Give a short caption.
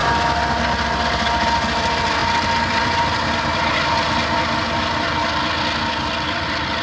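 GE ES44AC diesel-electric locomotives running under load with a coal train, a steady engine drone with several held tones that fades gradually.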